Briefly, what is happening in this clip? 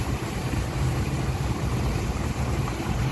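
Ferry boat's engine running steadily with a low hum, over a constant rushing noise.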